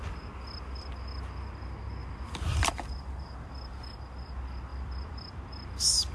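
A cricket chirping steadily, a thin high pulse about three times a second, over a low rumble. A brief scuff comes a little over two seconds in, and a short high squeak comes near the end.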